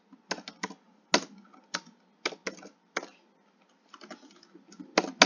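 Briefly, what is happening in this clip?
Typing on a computer keyboard: irregular keystrokes in short runs with pauses between them.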